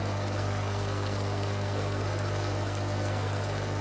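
Aquarium aeration: air from an airline bubbling up through a cup of filter media, a steady stream of gurgling and splashing water over a constant low hum.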